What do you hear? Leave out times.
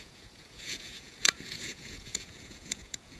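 Handling noise: scattered sharp clicks and taps with light rustling, heard while a small bass is handled and released and fly line and rod are worked by hand.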